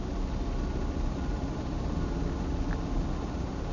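Steady low rumble of engine and road noise inside a moving car, as picked up by the dashcam's microphone, with a faint click about three seconds in.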